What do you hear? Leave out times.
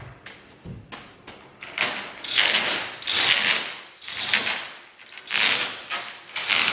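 Manual chain hoist being hauled to lift a fibreglass moulding.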